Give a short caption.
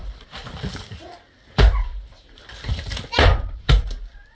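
Pickaxe striking hard-packed earth and rubble.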